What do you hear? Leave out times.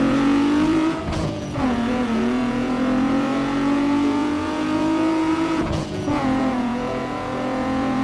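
Revving car-engine sound whose pitch rises and falls.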